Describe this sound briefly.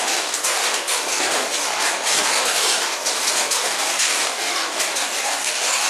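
Heavy, steady rain pouring down: a loud, even hiss dense with the sharp ticks of individual drops striking close by.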